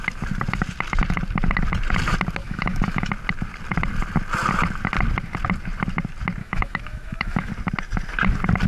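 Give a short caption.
Mountain bike riding over rocky, loose-stone singletrack: a dense, irregular rattle of clicks and knocks from the tyres on stones and the bike shaking, over a steady low rumble.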